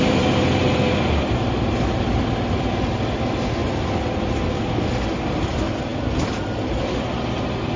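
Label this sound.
bus engine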